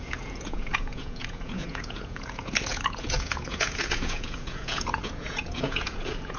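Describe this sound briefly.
Crunching and chewing of fried hard taco shells, nacho-flavoured among them, close to the microphone: many short, sharp crackles as the shells break between the teeth.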